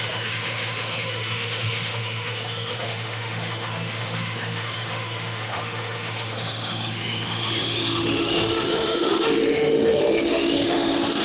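Tractor diesel engine running steadily, driving a castor thresher as it threshes castor: a low hum under a rushing hiss, growing louder in the last few seconds.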